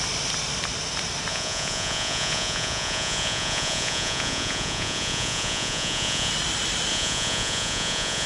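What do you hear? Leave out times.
Blue Angels F/A-18 Hornet jet engines running.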